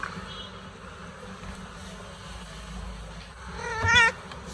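Tabby cat meowing once about three and a half seconds in: a short, slightly wavering call lasting about half a second.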